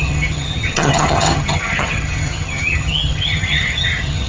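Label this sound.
door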